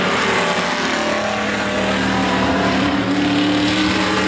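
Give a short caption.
A field of street stock race cars racing on an oval, several engines at once revving up and down as they go through the turns and along the straights. The pitch of the engines rises and falls repeatedly.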